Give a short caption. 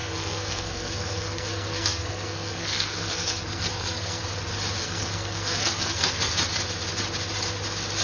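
Seasoned water at a rolling boil in a wok: a steady bubbling hiss dense with small pops and crackles. A low steady hum runs underneath.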